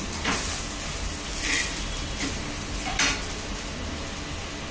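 Wheat adai frying in oil on a dosa tawa, sizzling steadily. A few light knocks of metal utensils sound over it, the loudest a sharp clink about three seconds in.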